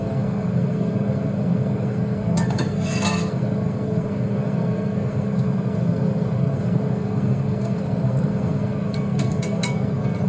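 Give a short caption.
Long cooking chopsticks clinking now and then against a ceramic bowl, a wire-mesh strainer and a metal pot.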